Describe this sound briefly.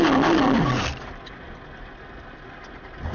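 Mini drag car's engine heard from inside the car.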